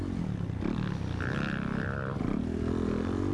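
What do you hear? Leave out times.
Kayo T2 enduro motorcycle's single-cylinder engine, heard from the rider's seat, revving up and easing back in several long swells.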